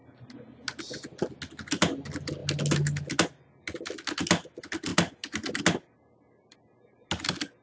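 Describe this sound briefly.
Typing on a computer keyboard: quick runs of keystroke clicks broken by short pauses.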